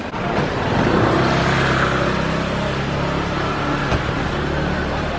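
Street traffic: a motor vehicle's engine running close by, growing louder about half a second in and then holding steady.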